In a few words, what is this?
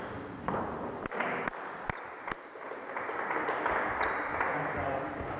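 table tennis ball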